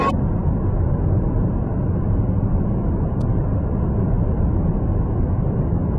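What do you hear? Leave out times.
Steady roar of heavy surf mixed with wind buffeting the microphone, a deep rumble throughout.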